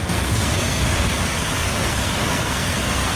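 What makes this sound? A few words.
waterfall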